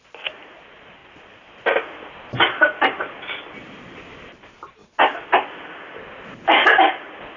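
A person coughing repeatedly in several short bouts, heard through a narrow telephone-quality call line.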